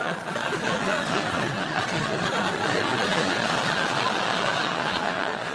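Studio audience laughing together, swelling about half a second in, holding, then easing off near the end.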